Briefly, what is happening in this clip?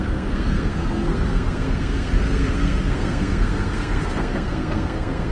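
City street traffic.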